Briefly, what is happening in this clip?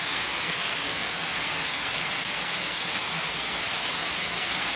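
Steady rain falling: an even, unchanging hiss.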